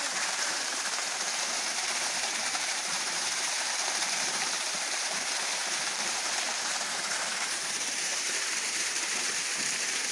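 Water spilling from an outlet into a concrete pool and running along a channel: a steady splashing rush.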